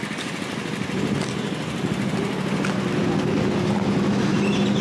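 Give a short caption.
Small gasoline engine on a walk-behind curb-striping paint sprayer running steadily.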